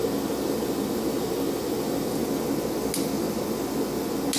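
Steady low background hum, broken by two short sharp clicks about three and four and a half seconds in, as parts and tools are handled during disassembly.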